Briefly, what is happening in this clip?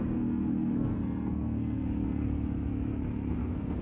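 Motorcycle engine with an aftermarket exhaust under way, heard from the bike itself over wind rush.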